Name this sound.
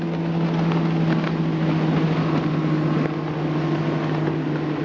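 outboard motor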